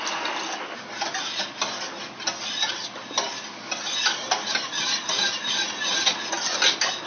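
A utensil stirring a thick, creamy mixture in a pan as it warms, with repeated light scrapes and clicks against the pan.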